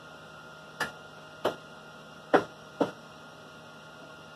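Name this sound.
clamps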